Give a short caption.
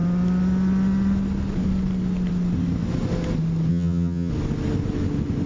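Yamaha FZ-09's inline three-cylinder engine on a Black Widow carbon-fibre full exhaust with the baffle out, heard from the rider's seat at speed. The revs fall back early.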